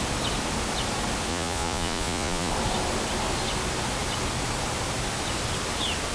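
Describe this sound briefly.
Steady outdoor background hiss with a few faint, short bird chirps scattered through it.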